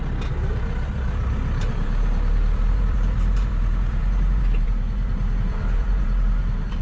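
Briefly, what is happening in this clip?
Zetor tractor's diesel engine running under load, heard from inside the cab, as a steady low drone.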